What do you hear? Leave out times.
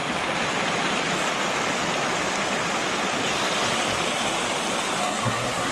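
Steady rush of flowing water, even and unbroken.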